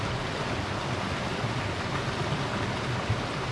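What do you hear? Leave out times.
Mountain stream rushing steadily over rocks in small cascades.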